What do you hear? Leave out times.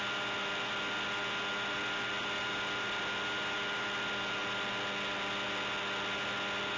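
Electric motor and propeller of a radio-controlled model plane, heard from its onboard camera, running steadily at one pitch in cruise.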